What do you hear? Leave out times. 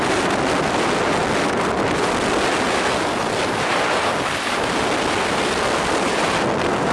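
Steady rushing road noise from travelling along a road at speed, with wind buffeting the microphone and gently swelling and easing.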